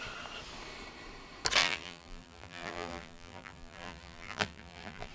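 Cash and a handgun being handled on a car seat: a short rustle about two seconds in, then a few small clicks and one sharp click a little past halfway.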